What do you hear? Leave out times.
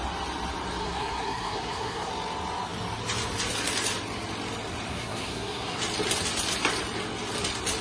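Laresar robot vacuum and mop combo running across a hardwood floor with a steady whirring hum.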